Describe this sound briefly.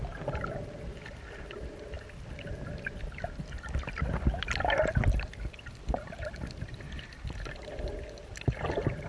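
Water and bubbles gurgling and sloshing, heard underwater through a GoPro's waterproof housing.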